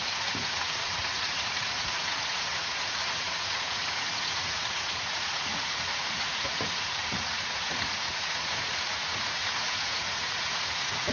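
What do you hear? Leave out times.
Peri peri-marinated chicken leg quarters frying in shallow oil in a frying pan: a steady sizzle with scattered small pops and crackles.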